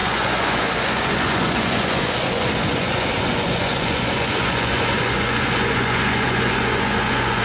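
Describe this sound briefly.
Zetor tractor diesel engines running steadily, in several shots one after another: the engine note changes abruptly a few times, at each change of tractor, ending with a tractor driving a drum mower through grass.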